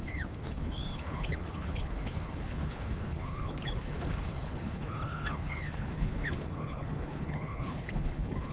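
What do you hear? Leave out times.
Many water birds calling in the background, a steady stream of short overlapping chirps and squawks, over a steady low hum and the wash of water on the flats.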